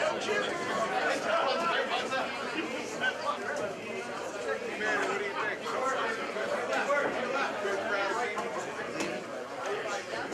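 Ringside crowd of spectators chattering and calling out, many overlapping voices with no single clear speaker.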